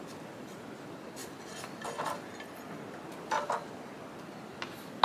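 A few short, crisp crackling clicks over a faint steady background: a pair near the middle, another pair about a second and a half later, and the loudest, a sharp click with a quick follow-up, near the end.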